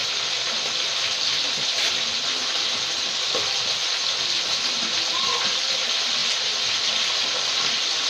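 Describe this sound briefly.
Oil sizzling steadily in a pan as food fries, with a few small pops here and there.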